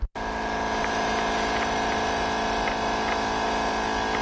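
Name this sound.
smoke machine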